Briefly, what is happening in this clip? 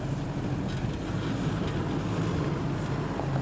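4x4 vehicles driving.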